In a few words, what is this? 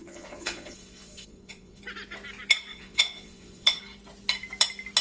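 kitchen utensils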